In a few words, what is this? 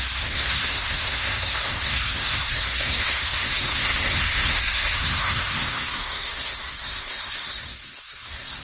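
thickness planer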